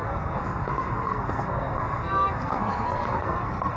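Pickleball paddles striking the plastic ball: sharp, irregular pops several times a second, from more than one court at once.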